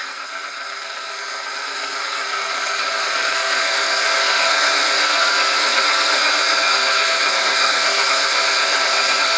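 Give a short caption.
Oil-film friction tester running under load.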